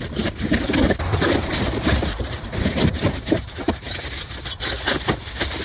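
Cardboard box being opened and unpacked by hand: irregular scrapes, knocks and rustles of the cardboard flaps, with plastic wrapping crinkling near the end.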